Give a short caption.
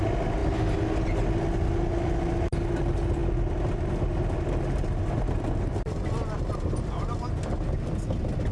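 Vehicle engine running and road noise heard from inside the cabin while driving over a rough gravel road: a steady low rumble with a faint engine drone and scattered rattles and knocks.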